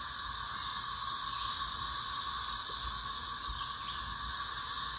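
A steady chorus of insects singing in summer trees: a continuous lower trill with a high buzz above it that swells and fades every second or so.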